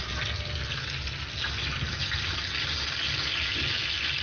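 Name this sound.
frying fish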